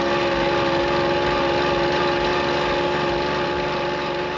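Tomos Automatik A3 moped's 49 cc single-cylinder two-stroke engine running at a steady speed under way, with a constant buzzing drone, slowly fading.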